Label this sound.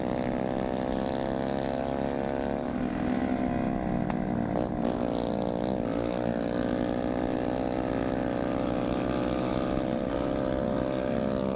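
motorcycle engine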